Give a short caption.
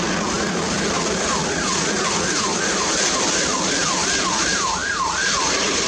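Cathay Pacific Airbus A350-900 on landing approach passing low overhead, its Rolls-Royce Trent XWB engines giving a loud, steady jet roar.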